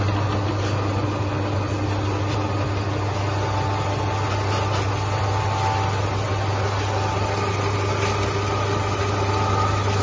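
Electric meat grinder running under load with a steady low motor hum, its screw pushing feed mash out through the plate as long pellet strands.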